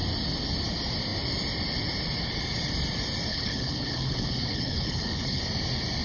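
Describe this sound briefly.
Steady hiss from a trail camera's microphone.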